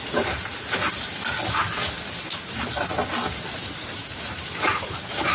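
Rice frying faintly in pork fat, a low sizzle, while a spoon stirs it and scrapes against the pan a few times, toasting the raw rice.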